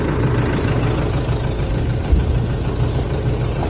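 Farm tractor engine running steadily, with a brief low thump about two seconds in.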